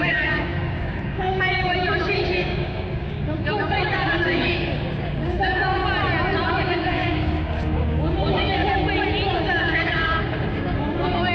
Election party, The speech of the opposition, Rode NT4+Zoom H4n